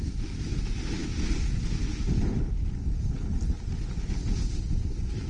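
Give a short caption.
Wind buffeting the microphone of a skier moving fast downhill, a heavy steady rumble.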